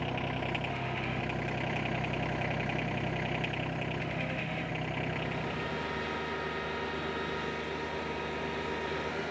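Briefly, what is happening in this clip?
TYM T25 compact tractor's Yanmar diesel engine running steadily as the tractor drives down a trailer ramp and across the ground.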